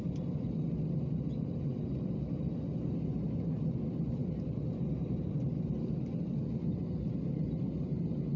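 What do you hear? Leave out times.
Steady cabin noise of an Airbus A320 taxiing, heard from inside the cabin: the jet engines running at low power with an even, low hum and a few steady tones.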